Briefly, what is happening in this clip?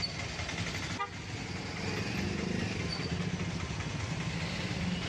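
Busy street traffic: motor scooters and cars running past, with horns tooting now and then.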